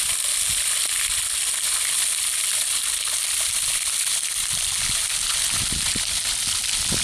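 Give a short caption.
Water splashing and running into a pond: a steady hiss.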